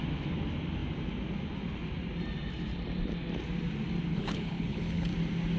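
Steady outdoor background noise with a low, even hum, and one brief click about four and a half seconds in.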